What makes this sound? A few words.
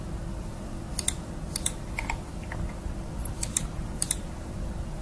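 computer mouse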